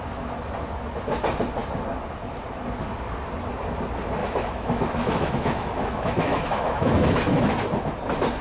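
Passenger train running at speed, its wheels clattering over rail joints in irregular clicks over a steady rumble, with a louder heavy rattle about seven seconds in.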